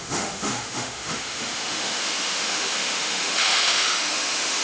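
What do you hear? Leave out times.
Steam locomotive moving off through a cloud of its own steam: a loud steady hiss of escaping steam with exhaust chuffs that come faster and faster.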